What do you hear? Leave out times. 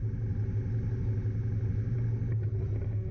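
Propane-fuelled engine of an Allis Chalmers C50 forklift running at a steady idle, just started after sitting for about six months.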